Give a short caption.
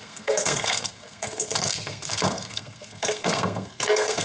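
Metal kitchen tongs clinking against a stainless steel mixing bowl and a metal sheet pan as cooked chicken wings are picked up and dropped into the bowl. A string of sharp metallic clinks, some ringing briefly.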